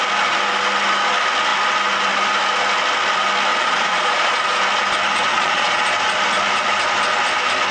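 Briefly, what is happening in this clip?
Milling machine spindle running steadily at 250 rpm counterclockwise, with a homemade flycutter holding a right-hand carbide lathe tool; a steady motor and gear whine.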